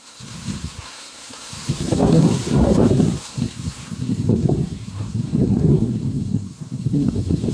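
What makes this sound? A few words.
wind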